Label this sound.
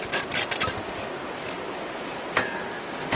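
metal pipe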